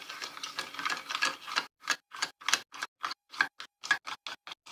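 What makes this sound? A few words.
spoon stirring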